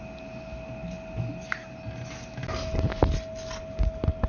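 Metal spoon mashing watermelon flesh inside the rind, with soft squishing, then several sharp clicks and knocks of the spoon from about two and a half seconds in. A steady faint hum runs underneath.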